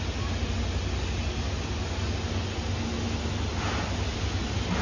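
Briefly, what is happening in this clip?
Steady hiss of steam from a standing JNR 8620-class steam locomotive, No. 58654, over a low rumble.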